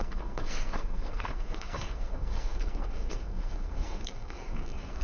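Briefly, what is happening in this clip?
People chewing and eating spaghetti with sausage, with scattered small clicks and scrapes of metal forks on paper plates. A steady low hum runs underneath.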